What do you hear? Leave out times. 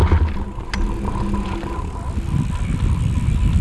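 Bicycle rolling over a rough dirt and gravel trail, recorded by a camera mounted on the bike: heavy tyre rumble with gravel crackle and wind on the microphone, and a faint steady whine underneath.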